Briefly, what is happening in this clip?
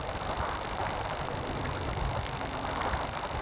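Wind buffeting the microphone, an uneven low rumble over a faint steady hiss, with scattered light ticks at irregular moments.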